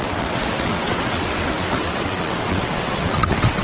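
Steady rush of a fast-flowing, rocky river and its falls.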